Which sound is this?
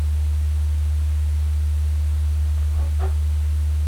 Sound effects > Animals
Cat-flap 6
Subject : A cat flap. it's in between two other doors/cat flaps the cats need to go though. Date YMD : 2025 September 04 In the early morning a bit after 1am. Location : Gergueil 21410 Bourgogne-Franche-Comté Côte-d'Or France. Hardware : DJI Mic 3 TX. Onboard recorder "Original" / raw mode. Weather : Processing : Trimmed and normalised in Audacity.
Gergueil, Cote-dor, cat-flap, pet-door, 21410, France, cat, DJI, door, MIC-3, omni, flap, single-mic, Dji-mic3